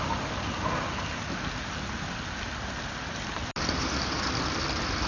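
Steady rain falling outdoors, an even hiss with a low rumble underneath. It drops out for an instant just under four seconds in and returns with a brighter hiss.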